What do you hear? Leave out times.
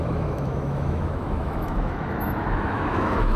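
Wind buffeting the microphone of a moving e-bike, mixed with car traffic going by close alongside.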